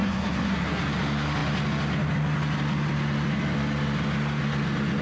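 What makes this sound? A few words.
rally car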